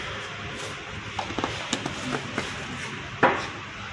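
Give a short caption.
Plastic spoon clicking and scraping against a plastic bowl while soaked bread pieces and ghee are stirred.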